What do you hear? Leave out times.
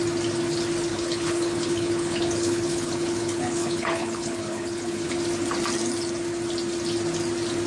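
Minced-fish patties frying in oil in a nonstick pan: a steady sizzle with a few small pops, over a constant low hum.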